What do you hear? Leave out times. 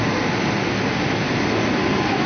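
Steady cabin noise inside a Boeing 787-8 Dreamliner on approach: an even rush of engine and airflow noise, with a faint steady hum under it.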